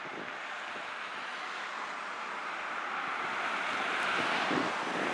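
Street traffic: cars driving past, a steady rush of tyre and engine noise that swells to a peak about four and a half seconds in, then dies away near the end.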